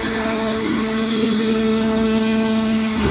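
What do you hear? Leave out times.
Hydraulic power unit of a metal scrap baler, an electric motor driving a hydraulic pump, running with a steady hum and whine.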